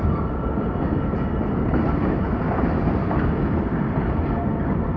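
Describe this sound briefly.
Freight train of enclosed car-carrier wagons rolling slowly past, a steady rumble of wheels on rail.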